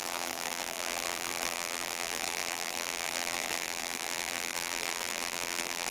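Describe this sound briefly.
Steady rush of river water pouring over a weir, a constant noise with no breaks.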